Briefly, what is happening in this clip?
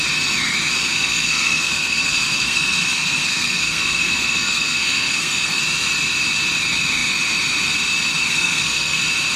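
Brazing torch flame running with a steady rushing roar and a high whistle that briefly dips in pitch a few times, as it heats a copper refrigerant line to braze in an access fitting.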